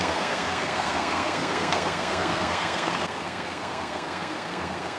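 Steady rush of water running and splashing at a wooden water wheel, dropping to a quieter level about three seconds in.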